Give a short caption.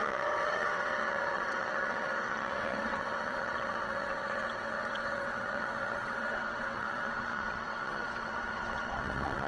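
Motors of radio-controlled model tugboats pushing a barge, a steady whine of several tones at once over wind and water.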